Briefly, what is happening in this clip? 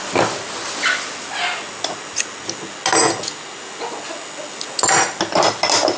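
Thin sheet-metal strips and wire pins of a hand-made batik stamp clinking and tapping as they are handled and fitted into place: a dozen or so sharp, irregular clicks.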